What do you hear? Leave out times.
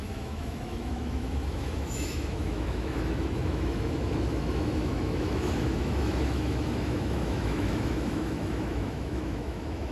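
MTR Kwun Tong line M-train (Metro-Cammell electric multiple unit) pulling out of the station.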